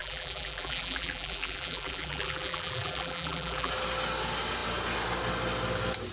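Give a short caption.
Steady rushing noise like running water or rain, under a faint low hum.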